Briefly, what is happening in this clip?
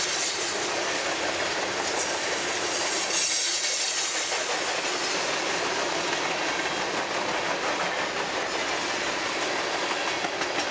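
Freight train cars, mostly tank cars with some boxcars, rolling steadily past at close range: a continuous rumble and clatter of steel wheels on the rails.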